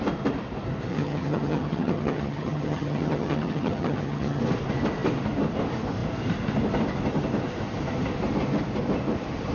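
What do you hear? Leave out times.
Seibu Railway electric trains passing over a level crossing, wheels clattering over the rail joints.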